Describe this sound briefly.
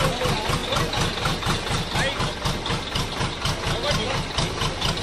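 Diesel engine of a backhoe loader idling, with an even, rhythmic beat of low pulses.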